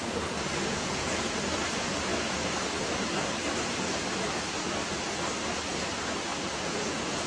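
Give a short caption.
A steady, even hiss that does not change, with no separate sounds standing out.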